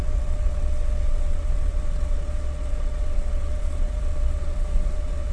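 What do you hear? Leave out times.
NefAZ bus's running noise heard inside the cabin on the move.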